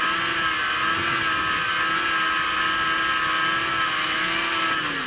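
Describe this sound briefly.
Yamaha Apex RTX snowmobile's four-stroke four-cylinder engine running under steady throttle while cruising through powder snow, its note holding level with small wavers.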